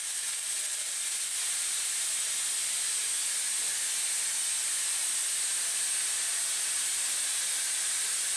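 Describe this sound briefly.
Mori Seiki NT3200 DCG CNC turning-milling center running: a loud, steady hiss with a high whine.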